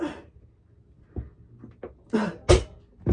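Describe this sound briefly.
A man's short, forceful exhales and grunts, about five of them.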